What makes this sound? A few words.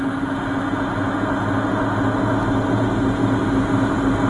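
drone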